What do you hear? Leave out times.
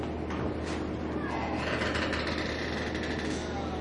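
Steady mechanical hum with a constant low pitch.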